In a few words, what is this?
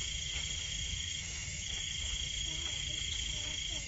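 cricket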